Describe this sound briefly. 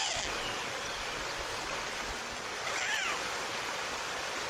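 White stork chicks calling in high, squeaky, short falling cries.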